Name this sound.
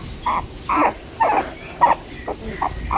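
puppy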